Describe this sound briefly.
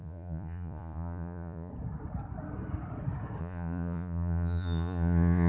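Roadside street noise with a steady low vehicle rumble and people talking.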